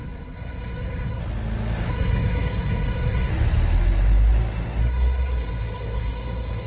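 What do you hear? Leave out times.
Heavy diesel engines of a bulldozer and dump truck running and working, the rumble swelling and easing several times.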